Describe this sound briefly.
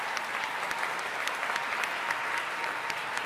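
Audience applauding, many hands clapping together.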